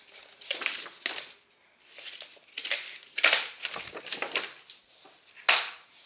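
Paper model hubcaps being handled and turned over, giving bursts of stiff paper rustling and scraping, with one sharper, louder burst about five and a half seconds in.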